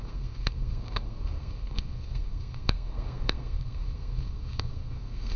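Fingernails scratching a dandruff-flaked scalp through short, coarse hair: about seven sharp, crackling scrapes, spaced unevenly about half a second to a second apart, over a steady low rumble.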